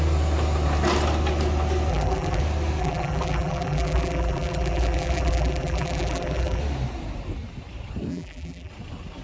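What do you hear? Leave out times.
Kubota U55-4 mini excavator's diesel engine running while the boom, arm and coupler are worked hydraulically.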